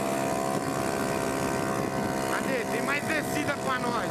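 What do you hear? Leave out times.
Yamaha Factor 150's single-cylinder four-stroke engine running at steady high revs at highway speed near the bike's top speed. Short high chirps come and go over it.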